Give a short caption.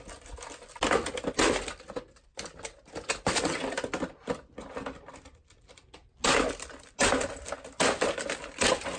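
Plastic Barbie toy cassette player being smashed again and again: repeated hard blows with plastic cracking and breaking, in clusters with short pauses between.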